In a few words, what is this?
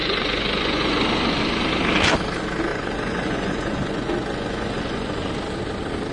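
SUV engine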